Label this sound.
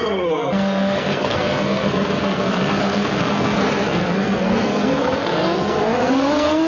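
race car engine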